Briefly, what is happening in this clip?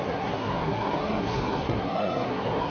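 Train running with a loud, steady rumble.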